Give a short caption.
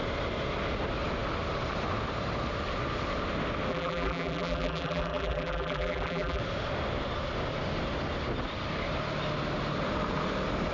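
KTM Duke 200's single-cylinder engine running as the motorcycle rides through traffic, under a steady heavy rush of wind on the camera's microphone.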